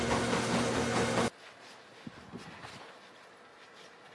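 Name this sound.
dogs, treadmill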